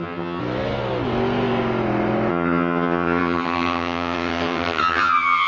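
Motor vehicle engine revving, its pitch rising and dipping about half a second in, then holding steady before dropping near the end, followed by a high tyre screech lasting about a second.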